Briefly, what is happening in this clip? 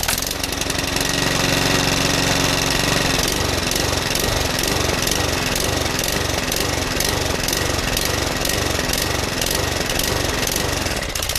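Mountfield HP164 mower's RS100 100cc overhead-valve engine running unevenly, hunting, its speed wandering up and down.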